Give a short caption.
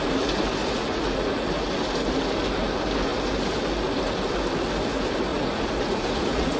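Steady rainfall, a continuous even hiss of rain coming down.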